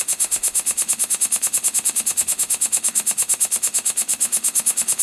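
Elmer Verburg No. 24 model beam engine running steadily on compressed air: an even, rapid chuff of exhaust air, about ten puffs a second, with the light clatter of its small linkage.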